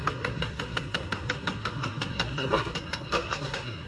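Hydraulic breaker on a Volvo wheeled excavator hammering a reinforced-concrete pillar in rapid, regular blows, about six a second, over the steady run of the excavator's diesel engine.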